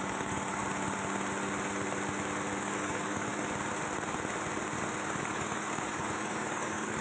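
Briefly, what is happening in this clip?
Small petrol engine driving a belt-driven chopper/grinder mill under load, a steady engine drone over the grinding noise of material going through the mill.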